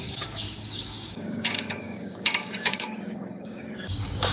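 A series of sharp clicks and taps from hand tools and metal engine parts being handled, with birds chirping faintly.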